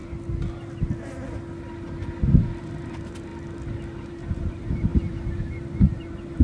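A steady, even buzzing hum, with a few dull low thumps now and then.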